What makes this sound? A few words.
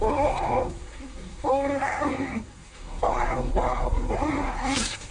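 man's voice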